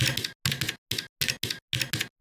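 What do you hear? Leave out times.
Computer keyboard being typed on.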